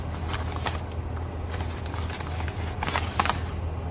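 Hand-dyed paper envelopes rustling and crinkling as they are handled, with a louder rustle about three seconds in. A steady low hum runs underneath.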